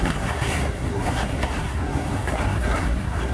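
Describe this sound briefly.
Freight train boxcars rolling past in a steady, loud rumble, with the clicking of wheels over the rail joints.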